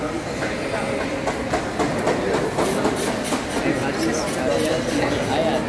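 Crowd babble in a busy market hall: many voices overlapping into a steady murmur, with scattered short clicks and clatter from about halfway through.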